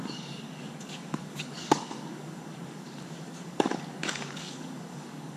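Tennis ball struck by strings and bouncing on a hard court during a rally: four sharp pops, the loudest about two seconds in, two more close together near the four-second mark.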